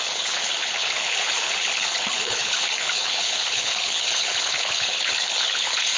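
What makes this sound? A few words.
frying food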